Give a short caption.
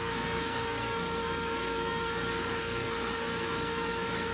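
Steady rushing machine noise with a constant whine, from a dust extractor and a wood lathe running while a turned wooden bowl is hand-sanded with 320-grit paper.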